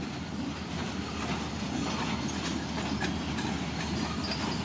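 Empty log cars of a freight train rolling past, their wheels clacking over the rail joints, with a brief high wheel squeal near the end.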